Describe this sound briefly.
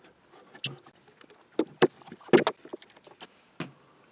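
Handling knocks and clicks of a wooden router base plate and a cordless router being worked with by hand on a workbench: a handful of short knocks.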